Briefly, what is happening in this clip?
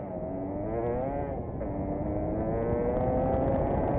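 Yamaha DT125R's two-stroke single-cylinder engine on the move.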